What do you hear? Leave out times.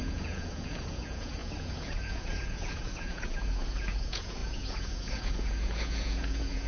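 Forest insects keeping up a steady high-pitched drone over a steady low rumble, with faint footsteps on a path.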